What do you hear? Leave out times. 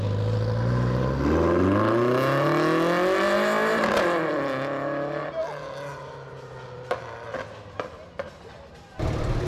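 Modified cars accelerating away one after another, engines revving hard up and down through the gears. First comes a Ford Ka with a swapped Volkswagen GTI turbo engine and DSG gearbox, tuned to make exhaust pops, with a burst of short crackles as its revving dies away.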